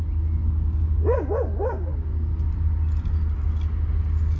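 A dog barking three times in quick succession about a second in, over a steady low rumble.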